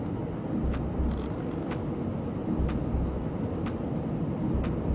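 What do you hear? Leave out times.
Jet airliner cabin noise at a window seat: the steady rush of engines and airflow.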